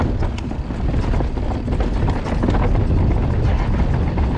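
Mountain bike riding fast over a rocky dirt trail: a steady heavy rumble of tyres and wind buffeting the handlebar-mounted camera's microphone, with many sharp clicks and rattles from stones and the bike.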